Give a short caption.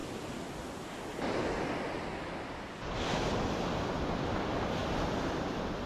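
Surf breaking on a sandy ocean beach, with wind buffeting the microphone.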